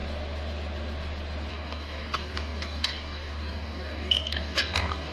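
A steady low hum runs under a few faint clicks. A little before four and a half seconds in, a rose-ringed parakeet gives a brief high squeak followed by a few quick clicks and chirps.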